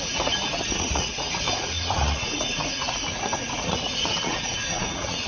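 Several horses' hooves clip-clopping on an asphalt street as they walk past, with many irregular, overlapping strikes.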